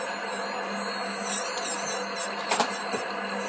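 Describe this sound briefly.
Electric nail drill running with a fluted metal bit against a fingernail, filing off gel polish: a steady motor whir with a wavering high whine and a grinding hiss.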